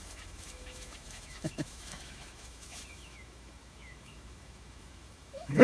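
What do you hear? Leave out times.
Dog barking in short sharp barks.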